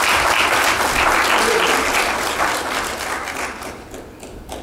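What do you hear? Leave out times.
Congregation applauding after a spoken testimony.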